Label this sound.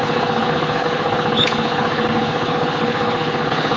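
motor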